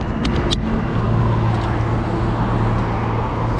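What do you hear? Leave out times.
Steady road traffic noise.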